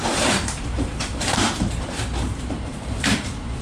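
Cardboard shipping boxes being handled and their flaps pulled open: three sharp cardboard scrapes and knocks, the loudest about a second in, over a steady low rumble.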